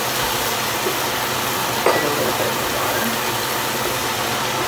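Vegetables sizzling in a pan of water as they are stirred with a wooden spoon, over the steady noise of a loud stove fan. A sharp tap about two seconds in.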